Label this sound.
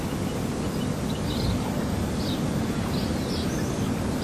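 bird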